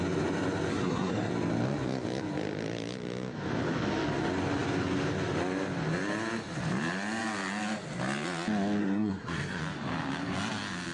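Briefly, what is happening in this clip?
Several two-stroke motocross bike engines revving hard and dropping back, their pitch rising and falling repeatedly as the bikes claw through deep mud.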